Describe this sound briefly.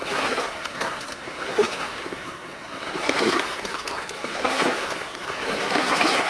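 Small sea waves washing against shoreline rocks.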